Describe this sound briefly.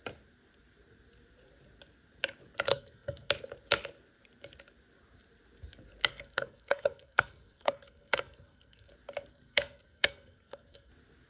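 A spoon knocking and scraping against a clear cup while stirring peanut butter into a thick chocolate smoothie mixture.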